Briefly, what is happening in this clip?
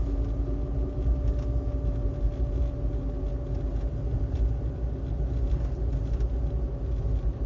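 Car engine and road noise while driving: a steady low rumble with an even engine hum that holds the same pitch, at a constant cruising speed.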